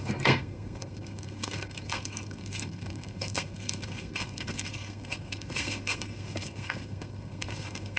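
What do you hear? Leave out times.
Floral tape being stretched and wound around a foil-covered wire stem: faint, irregular crinkling and crackling of paper tape and foil, over a low steady hum.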